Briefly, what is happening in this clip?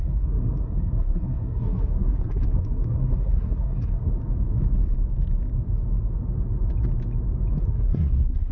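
Steady road noise inside a moving car's cabin: a low rumble of engine and tyres on the road while driving at city speed.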